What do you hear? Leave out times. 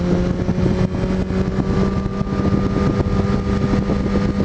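Yamaha motorcycle engine running at steady cruising speed with wind noise.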